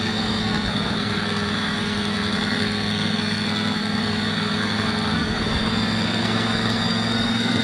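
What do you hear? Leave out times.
Quadcopter's electric motors and propellers whining steadily, heard from the onboard camera.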